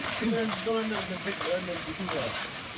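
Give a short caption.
Steak sizzling in a pan, a continuous hiss with fine crackles, under people's voices.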